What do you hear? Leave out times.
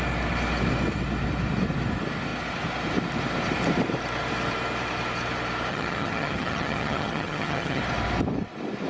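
Diesel engine of a 2001 Ford F750 digger derrick truck running to power the boom hydraulics while the derrick is worked, with steady whining tones over the engine's deep hum.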